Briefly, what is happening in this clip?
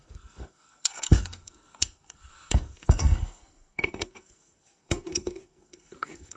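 Hand tools and engine parts clinking and knocking: a socket turned by hand on the cylinder nuts of a moped engine.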